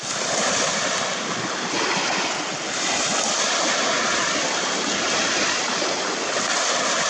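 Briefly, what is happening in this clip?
Sea surf and wind picked up by a camera's microphone at the shore.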